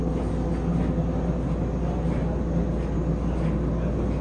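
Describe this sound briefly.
Heinrich Lanz steam engine running with its flywheel turning, a steady mechanical rumble and hum.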